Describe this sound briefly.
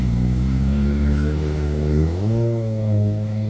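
Sport motorcycle engine pulling away hard from close by and accelerating into the distance. Its note climbs through the revs and dips at each of about five upshifts, fading steadily as it goes.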